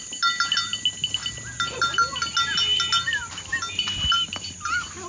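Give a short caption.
Goats bleating with a wavering pitch among many short, high chirping calls, over a steady high-pitched whine.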